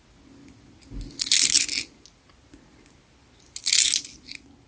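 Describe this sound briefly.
Hong Kong ten-cent coins clinking together as they are handled and sorted one by one.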